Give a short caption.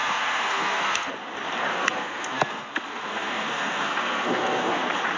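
Steady heavy rain falling and splashing on a wet running track.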